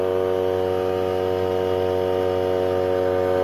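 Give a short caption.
Hyper Tough 3-gallon oil-free air compressor running on its first switch-on.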